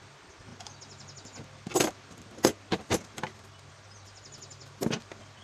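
Scissors snipping through a black sandal sole sheet: sharp clicks about one and a half seconds in, a quick run of snips between three and four seconds, and another near the end. Under them a steady low hum and faint, repeated high chirping.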